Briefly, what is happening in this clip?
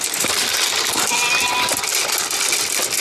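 Zwartbles ewes eating feed pellets from a metal trough close to the microphone: a dense, continuous clatter of crunching and pellets clicking against the metal.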